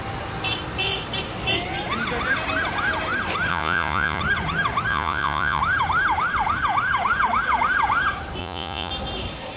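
A siren sounds a fast up-and-down wail, about three and a half sweeps a second, starting about two seconds in and stopping about two seconds before the end. Under it is the low running of passing tractor engines.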